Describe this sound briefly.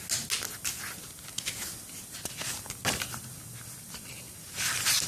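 Paper and card stock rustling as pages of a handmade paper journal are handled and turned and a card slides out of a paper pocket, with a few light taps; fairly faint, in irregular spurts.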